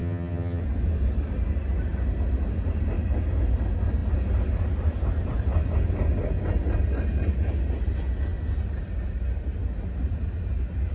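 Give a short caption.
Empty covered grain hopper cars of a freight train rolling past at close range: a steady rumble, with the wheels clacking over rail joints.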